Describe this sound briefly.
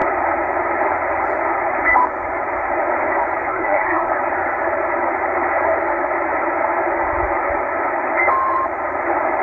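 Tecsun H-501X shortwave receiver in upper sideband mode giving steady static, hiss squeezed into the narrow single-sideband audio passband, while it is tuned up through the 13.3–13.5 MHz aeronautical band. A few brief steady tones pop up as the tuning passes signals.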